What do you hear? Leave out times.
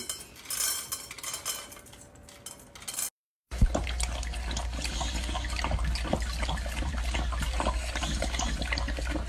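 A dog lapping milk from a stainless steel bowl: quick, irregular wet laps and splashes with the tongue knocking against the metal bowl, over a steady low hum.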